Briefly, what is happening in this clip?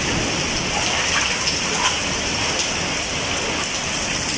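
Typhoon rain falling steadily, an even hiss that keeps up without a break.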